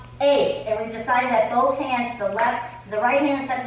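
A woman speaking in short phrases, with a faint steady hum underneath.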